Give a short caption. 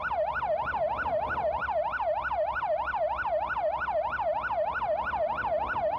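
Emergency-vehicle siren in a fast yelp, its pitch sweeping up and down rapidly over and over at a steady level.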